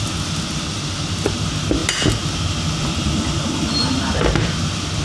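A few sharp clinks and knocks of cookware being handled on a glass-top induction hob, over a steady background hiss.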